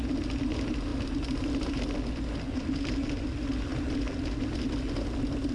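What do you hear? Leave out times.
Mountain bike riding down a dirt singletrack, heard from the bike: a steady rumble of tyres and wind on the microphone under a constant low buzz, with occasional light clicks and rattles over bumps.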